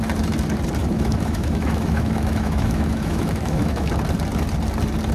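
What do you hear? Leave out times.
Pole-and-line tuna boat's engine running steadily, a low hum with a steady tone, under a constant hiss of water spray.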